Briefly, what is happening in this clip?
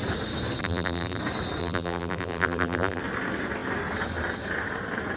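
London Midland Class 350 Desiro electric train drawing into the platform and slowing to a stand.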